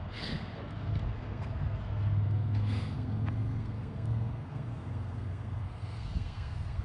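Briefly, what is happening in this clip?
Wind gusting on the microphone in uneven low rumbles.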